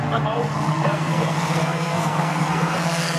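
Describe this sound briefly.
Engines of several junker race cars running laps on a paved oval, their pitches rising and falling over one another as they lap and pass by.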